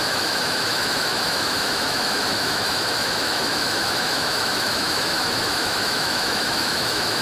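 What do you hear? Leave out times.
Small waterfall fed by monsoon runoff, pouring over granite boulders into a rock pool: a loud, steady rush of falling and splashing water.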